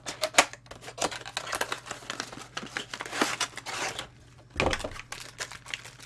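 Cardboard box and clear plastic packaging being handled and opened: irregular crinkling and rustling with scattered clicks and knocks, one sharp click about half a second in and a heavier bump around four and a half seconds in.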